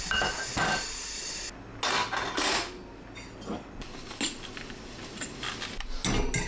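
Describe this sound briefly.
Dishes being washed by hand at a stainless steel sink: tap water running and ceramic dishes clinking. A bowl is set into a wire dish rack.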